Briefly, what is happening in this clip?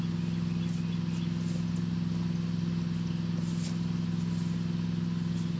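Steady low mechanical hum, unchanging in pitch and level, like a motor running at idle.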